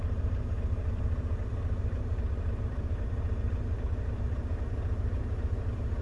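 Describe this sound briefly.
Semi-truck's diesel engine idling with a steady low rumble that does not rise or fall.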